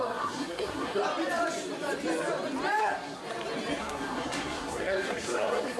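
Several voices chattering at once: spectators talking close to the microphone.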